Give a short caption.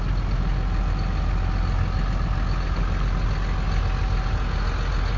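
Hino 268 box truck's diesel engine idling steadily.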